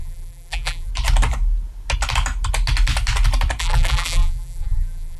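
Typing on a computer keyboard: a run of quick keystrokes over about four seconds, entering a short two-word name, then a single click near the end.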